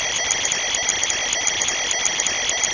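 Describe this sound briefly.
A loud, steady high-pitched tone, with fainter steady tones lower down beneath it.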